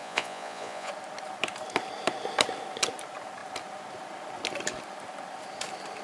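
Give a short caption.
Male Magellanic woodpecker pecking and chipping at a rotting log.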